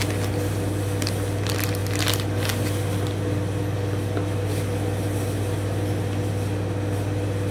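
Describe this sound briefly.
Knife unboxing handling sounds.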